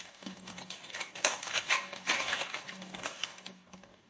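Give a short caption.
Pointed gourds being swished by hand in water in a steel bowl: splashing, with irregular knocks of the gourds against the bowl.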